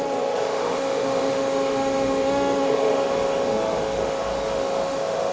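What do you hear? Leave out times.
Multirotor drone built as a flying bathtub, hovering and flying; its propellers give a steady whirring hum that wavers slightly in pitch as it manoeuvres.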